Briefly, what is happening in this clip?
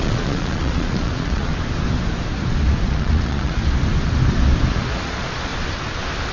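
Heavy rain falling steadily.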